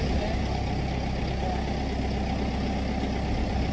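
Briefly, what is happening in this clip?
Farm tractor with a front-end loader.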